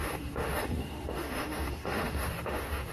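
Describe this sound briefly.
Chalk writing on a blackboard: faint scratching strokes with a few sharp taps as the letters are formed.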